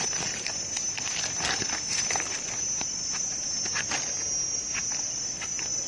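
A steady high-pitched insect drone, with scattered small clicks and scrapes from a knife trimming soil off the base of a freshly picked Amanita mushroom.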